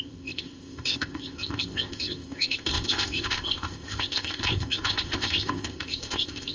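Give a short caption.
Baby chicks peeping in many short, high chirps, mixed with sharp clicks of beaks pecking at a plastic chick feeder and scratching in wood shavings.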